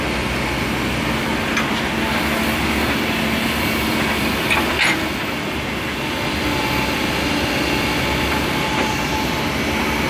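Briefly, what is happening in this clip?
Komatsu hydraulic excavator's diesel engine running steadily under load as it digs earth.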